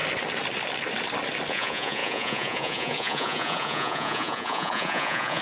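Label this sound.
pouring water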